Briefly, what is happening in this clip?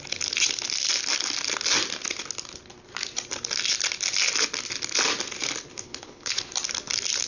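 Foil wrappers of 2021 Topps Pro Debut baseball card packs crinkling and tearing as packs are ripped open one after another.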